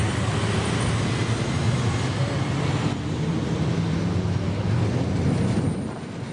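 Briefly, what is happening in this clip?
Blackpool open-top boat tram running along street rails: a steady low rumble of motor and wheels.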